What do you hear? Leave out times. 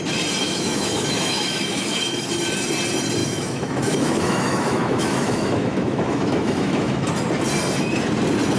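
Double-stack intermodal well cars rolling past on steel wheels, a steady loud rumble of wheels on rail with clacking over the joints and high flange squeal that comes and goes.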